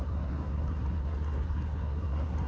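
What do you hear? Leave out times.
Harley-Davidson motorcycle engine running steadily in traffic, a constant low-pitched sound with no revving or pauses.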